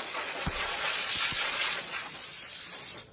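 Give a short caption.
A hose nozzle spraying into a car's engine bay in four hissing bursts, each switched on and off abruptly; the first three are long and the last is short.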